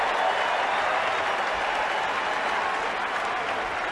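Ballpark crowd cheering and applauding after a runner is thrown out stealing, the noise slowly dying down.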